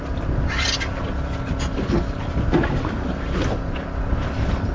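Fishing boat's motor running steadily with a low hum, with a few brief knocks and rustles over it.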